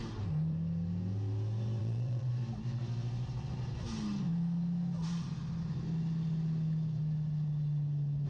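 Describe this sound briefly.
Big-turbo Volvo 745 on a drag run.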